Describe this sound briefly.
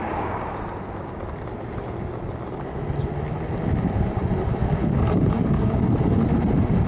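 A 250 W 24 V brushed DC motor drives a screw-studded friction roller against the recumbent trike's tyre.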